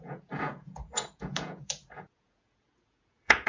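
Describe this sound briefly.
Steel chisels and tool bits clicking and knocking as they are pressed into spring clips and set into a painted sheet-metal tool case, with short scrapes between the knocks.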